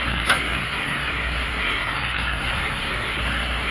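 Room tone: a steady low hum under an even hiss, broken by two short sharp clicks near the start, the stronger about half a second in.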